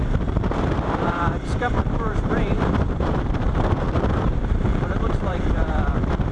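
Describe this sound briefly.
KTM 690 single-cylinder motorcycle engine running at riding speed on a gravel road, its pitch wavering up and down with the throttle, under heavy wind noise on the microphone.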